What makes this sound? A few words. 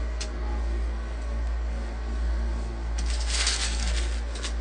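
machine hum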